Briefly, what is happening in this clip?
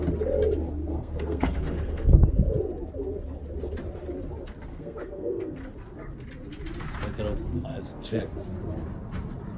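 Birmingham roller pigeons cooing, low repeated coos, with a few knocks.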